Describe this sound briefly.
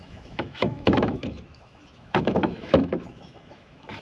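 Hens clucking in quick short notes.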